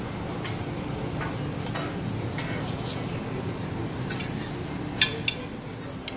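Scattered sharp clinks of dishes and cutlery over a steady room hum. The clinks come more often in the second half, and the loudest falls about five seconds in.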